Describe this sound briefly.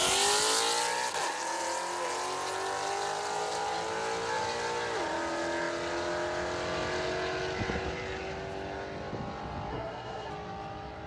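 Two Ford Mustangs launching off the line in a drag race. Their engines rev up with rising pitch.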